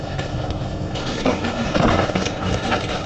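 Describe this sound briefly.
Mountain bike crashing on a dirt trail.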